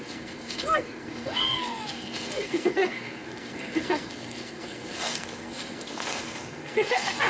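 A woman's wordless exclamations and laughter, ending in a burst of laughs, with dry fallen leaves rustling in between as a Yorkshire terrier puppy plays in them.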